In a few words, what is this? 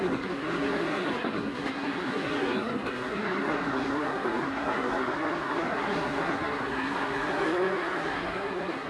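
traffic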